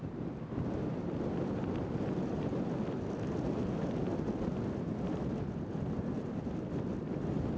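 Strong hurricane wind buffeting the microphone in a steady low rumble, over heavy surf breaking on the beach.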